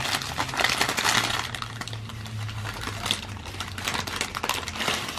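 Paper fast-food burger wrapper crinkling and crackling as it is peeled open by hand, in irregular quick crackles.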